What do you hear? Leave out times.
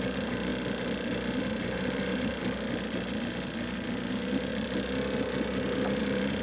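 Suzuki 30 hp outboard motor running at a steady idle after a cold start.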